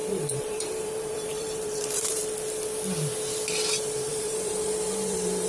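Paratha frying in oil on a griddle with a faint steady sizzle. A metal spatula gives a few light clicks against the pan early on and short scrapes about two and four seconds in.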